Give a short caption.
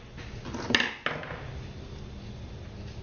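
Small hard items being handled and set down while the epoxy is got out for mixing: about five light clicks and knocks spread through, over faint rustling.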